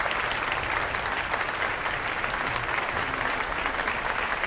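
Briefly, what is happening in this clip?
Audience applauding.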